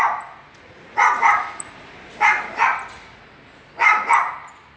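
A dog barking repeatedly, in quick double barks about every second and a half, four times.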